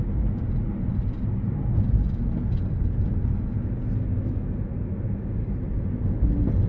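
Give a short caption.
Road and engine noise inside a small car's cabin while driving: a steady low rumble.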